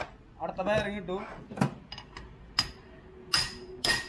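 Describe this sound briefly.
Metal-on-metal strikes driving a ring down onto a bus differential pinion shaft held in a vise.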